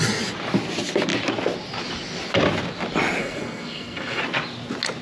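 Plastic gasoline can being handled at a quad's fuel tank during refuelling: scattered knocks and clunks, the sharpest about two and a half seconds in.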